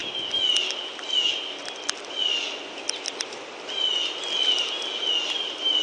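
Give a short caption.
Sharp, scattered clicks of a northern cardinal cracking sunflower seeds on a feeder board close by, over steady outdoor background noise.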